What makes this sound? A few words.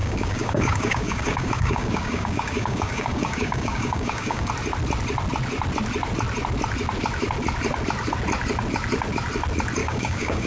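Stirling engine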